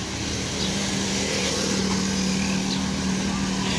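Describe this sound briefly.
Street traffic.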